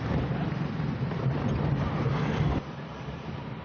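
Car engine and road noise while driving, a steady low hum that drops off abruptly about three seconds in.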